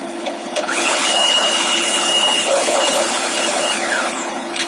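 Cordless stick vacuum cleaner switched on with a click, its motor whining up to a steady high pitch and running for about three seconds, then switched off and winding down. A second sharp click comes near the end.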